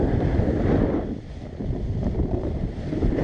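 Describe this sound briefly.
Wind rushing over the camera microphone together with skis scraping and hissing over packed snow during a run down a piste. Loud, swelling and easing in waves.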